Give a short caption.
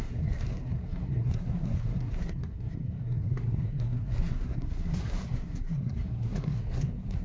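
A moving car's steady low road and engine rumble, heard from inside the cabin while driving.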